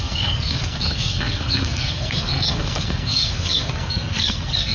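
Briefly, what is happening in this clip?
Birds chirping.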